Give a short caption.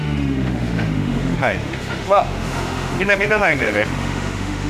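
A motor vehicle engine running with a low steady hum.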